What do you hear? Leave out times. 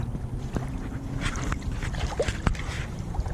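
Shallow lake water lapping and splashing at the shoreline around a landed trout, over a steady rumble of wind on the microphone.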